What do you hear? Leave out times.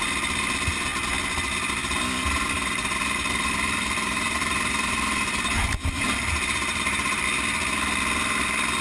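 Dirt bike engine running under way, heard from a camera on the bike with wind rushing over the microphone.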